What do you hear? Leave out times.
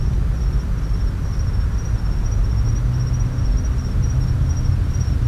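Insects chirping in a steady, high, pulsing trill, over a low steady rumble.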